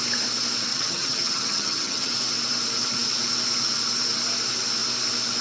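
Bathroom sink faucet running steadily, a stream of water pouring into the basin.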